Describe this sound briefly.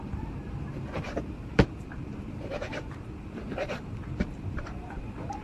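Kitchen knife cutting raw liver on a plastic cutting board: irregular short scrapes and taps of the blade on the board.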